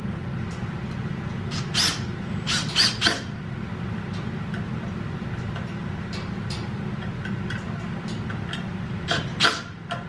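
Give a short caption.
Cordless drill driving screws through pocket holes into a wooden case.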